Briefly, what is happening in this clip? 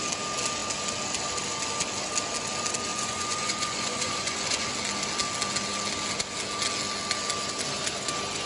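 Stick (shielded metal arc) welding: the electrode arc crackles and sizzles steadily as a bead is run along an inside seam of a sheet-metal box, with a faint steady high tone underneath.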